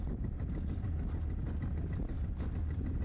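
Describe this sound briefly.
Fishing boat's engine running steadily under way, with wind buffeting the microphone.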